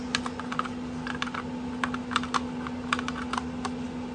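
Light, irregular plastic clicks and taps from a handheld multimeter's plastic case being fitted back together over its new 9-volt battery.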